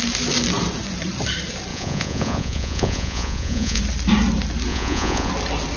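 Venison sizzling steadily on a hot iron griddle plate, with a few light clicks.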